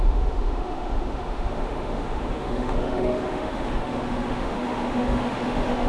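Car running at a steady pace: a constant engine hum over a low, fluctuating road and wind rumble.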